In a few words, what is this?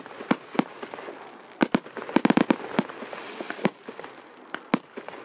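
fireworks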